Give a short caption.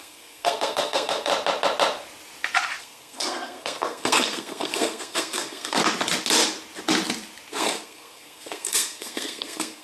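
Small hard objects being handled at close range.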